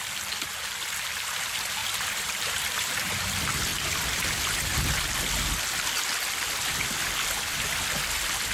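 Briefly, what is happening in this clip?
Creek water running over rocks.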